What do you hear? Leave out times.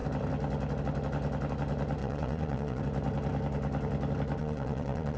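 Lancia Delta HF Integrale 16v Group A rally car's turbocharged 2.0-litre four-cylinder engine running at a steady idle, loud, with an even, rapid pulsing beat and no revving.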